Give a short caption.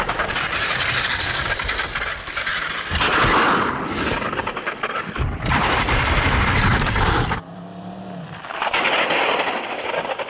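Yamaha MT-10 motorcycle sliding on its side across tarmac after a deliberate rear-brake lay-down, its crash protectors and bodywork scraping along the ground while the engine is still running. The harsh scraping comes in several takes that start and stop abruptly as the crash is replayed from different angles.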